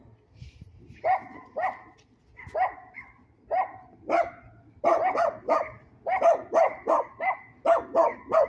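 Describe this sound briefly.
A dog barking over and over, in runs of several sharp barks with short pauses between them.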